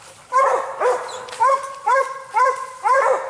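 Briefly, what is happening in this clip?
Bear-hunting hound barking treed at a black bear up a tree.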